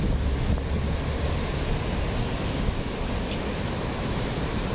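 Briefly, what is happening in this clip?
Fast mountain stream rushing over boulders, a steady roar of whitewater, with wind buffeting the microphone.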